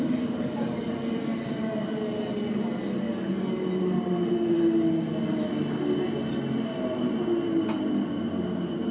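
Class 455 electric multiple unit with a new AC traction pack, heard from inside the carriage as it slows into a station. The motor whine falls steadily in pitch over several seconds above the rumble of wheels on rail. There is a single sharp click about seven and a half seconds in.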